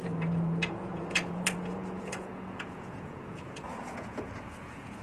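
Irregular sharp clicks and clinks of hand tools and bolts being handled while the headlight assembly's mounting bolts are started, over a low steady engine hum from a vehicle in the background that fades after about half the time.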